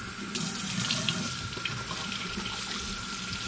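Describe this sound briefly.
Bathroom sink tap running steadily while water is scooped and splashed onto the face by hand to rinse off a dried mud face mask.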